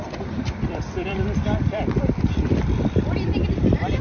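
Wind rumbling on the microphone, with faint voices talking in the background.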